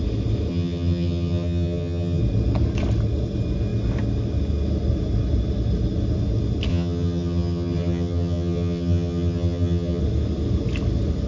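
Pot of soup broth at a rolling boil on a stove burner: a steady low rumble with a few faint ticks.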